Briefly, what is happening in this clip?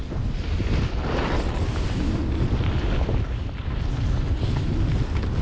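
Wind rushing over the microphone while skiing downhill at speed.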